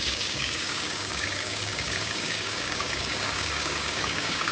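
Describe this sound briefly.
Whole small tuna deep-frying in hot oil in a pan, a steady sizzle.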